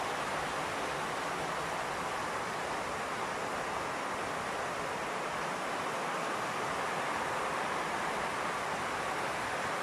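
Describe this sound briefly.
Torrential downpour: a steady, dense hiss of heavy rain falling without a break.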